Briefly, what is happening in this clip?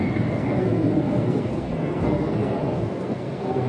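Steady background noise of a large hall with faint, indistinct voices.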